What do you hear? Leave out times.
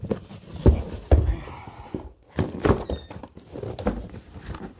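Cardboard boxes being handled and opened by hand: irregular knocks, scrapes and rustling of cardboard.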